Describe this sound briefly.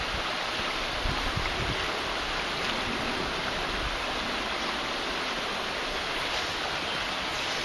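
Shallow, rocky moorland river flowing: a steady rush of running water.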